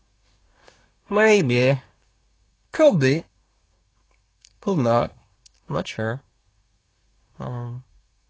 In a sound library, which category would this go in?
Speech > Solo speech